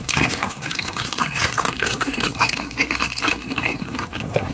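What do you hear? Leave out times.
Close-miked wet eating sounds: slurping saucy Chinese glass noodles and spicy tteokbokki, and chewing a rice ball. There are sticky, wet mouth smacks and small clicks throughout.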